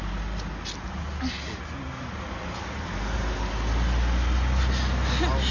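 Low steady rumble of a moving vehicle heard from inside it, growing louder about three seconds in, with faint voices in the background.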